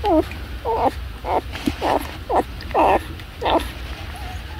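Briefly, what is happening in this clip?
Newborn Doberman puppies crying.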